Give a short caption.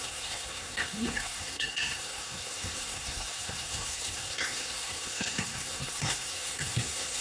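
Breaded chicken deep-frying in a pot of hot oil: a steady sizzle, with metal tongs clicking and tapping against the pot over the first two-thirds.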